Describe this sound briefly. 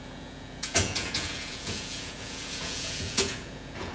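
Commercial bakery kitchen: a steady fan and hum from the oven, with metal baking trays knocking and clattering several times as trays of bread rolls are slid onto racks and into the oven.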